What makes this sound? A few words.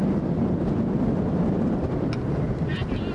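wind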